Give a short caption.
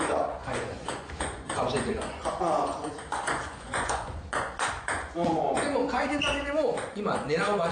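Table tennis ball being played back and forth: a run of sharp clicks as the celluloid ball strikes the rubber of the bats and bounces on the table, in forehand topspin drives with tacky rubber against backspin. Voices talk over the play.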